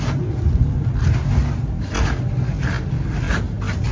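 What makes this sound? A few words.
breadcrumbs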